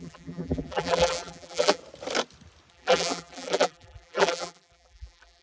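A run of short crunching, rustling noises, six or seven in a row over about four seconds.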